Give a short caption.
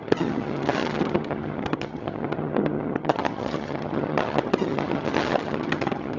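Many fireworks and firecrackers going off across a city at once: a dense, unbroken crackle of sharp bangs and pops overlapping one another.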